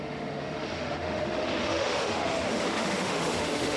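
Single-engine propeller floatplane flying low overhead, its engine and propeller drone growing louder as it approaches. The pitch drops as it passes over near the end.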